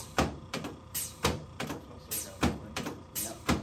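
A series of sharp clacks from a chiropractic table, roughly one every half second to a second, as the chiropractor presses down on the patient's upper chest.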